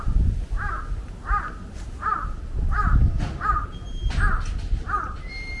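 A bird calling over and over: nine short calls in a steady series, each rising and falling in pitch, a little under a second apart.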